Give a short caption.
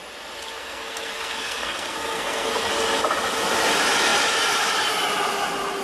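A British Rail Class 66 diesel locomotive, with its EMD two-stroke V12 engine, approaches and passes.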